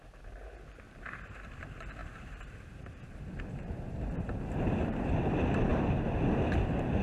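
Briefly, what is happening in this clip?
Skis hissing and scraping over packed snow while skiing downhill, with wind buffeting the camera microphone.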